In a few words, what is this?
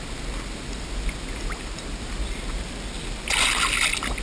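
wind noise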